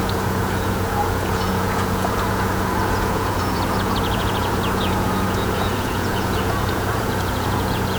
window, Novigrad, Croatia - at dawn, window, poems
here borders between out- and inside are fluid ... who listens to whom?
18 July 2014, ~05:00